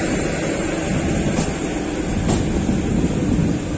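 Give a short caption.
Wind buffeting the microphone over the low rumble of a passenger train, heard from a coach window. The loudness swells and falls.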